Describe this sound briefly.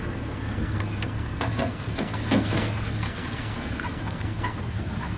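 Safari vehicle's engine running steadily at low revs, with scattered small knocks and clicks over it.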